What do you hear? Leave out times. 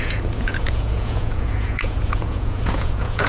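Puffing on a meerschaum pipe while relighting it with a lighter: soft drawing puffs and small clicks.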